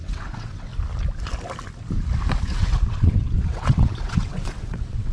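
Shallow pond water sloshing and splashing in irregular bursts as someone wades and gropes through it for fish, with wind rumbling on the microphone.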